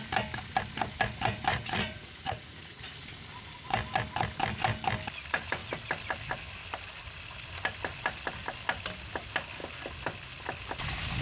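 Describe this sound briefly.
Cleaver chopping shallots on a wooden cutting board.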